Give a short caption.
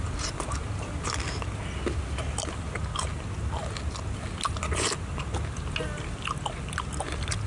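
A person chewing and biting small whole raw fish.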